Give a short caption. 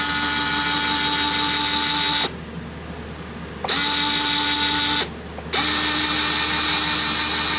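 Small geared electric lift motor of a 1/14-scale RC dump truck raising and lowering the dump bed.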